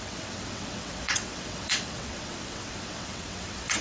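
A few small, sharp clicks of fly-tying tools being handled over faint room tone: a quick double click about a second in, another just after, and one near the end.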